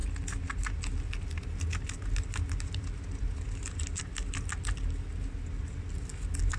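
Guinea pig chewing crisp romaine lettuce close up: a quick, irregular run of small crunches, several a second, over a low steady hum.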